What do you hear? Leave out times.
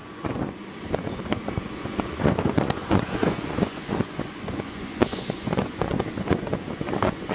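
A CC 206 diesel-electric locomotive and its train running at speed, the wheels clattering in a dense, irregular run of knocks over the rails under a steady rumble, with wind buffeting the microphone.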